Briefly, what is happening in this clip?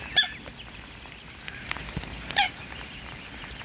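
Mute swans and their grey cygnets feeding at the water's edge, with a few short curved calls from the birds.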